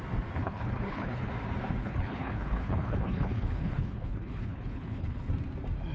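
Road noise inside a moving car: a steady low rumble from the engine and tyres, with a few light knocks.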